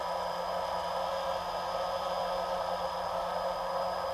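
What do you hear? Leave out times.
Motors and propellers of a radio-controlled camera aircraft, heard up close from the camera it carries: a steady whirr with a high whine that wavers slightly in pitch.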